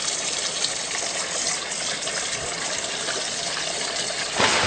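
Whitewater rapids rushing and churning right beside an inflatable raft, a steady loud rush that swells about four and a half seconds in.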